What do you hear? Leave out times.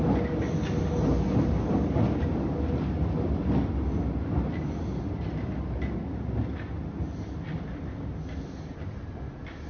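Paris Métro train running past along the platform, its wheels clattering over the rail joints.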